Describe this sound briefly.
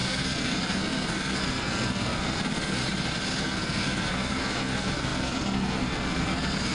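AgustaWestland HH-101 Caesar helicopter running on the ground with its main rotor turning: the steady noise of its three turbine engines and rotor, with a faint high whine over it.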